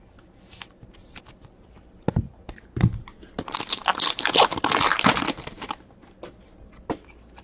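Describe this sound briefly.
A hockey card pack's wrapper being torn open by hand.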